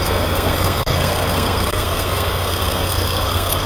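Steady low hum with an even hiss from the recording's background, with a brief click about a second in.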